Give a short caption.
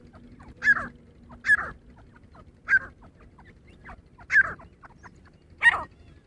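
Grey francolin calling.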